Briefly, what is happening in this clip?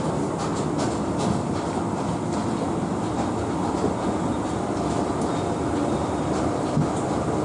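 Steady mechanical rumble inside an airport jet bridge.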